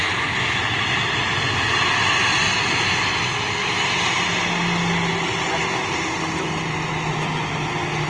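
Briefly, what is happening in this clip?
Twin-engine jet airliner passing.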